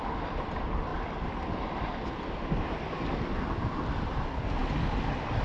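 Wind rushing over the microphone of a camera on a moving road bike, with a steady hiss of tyres on wet asphalt.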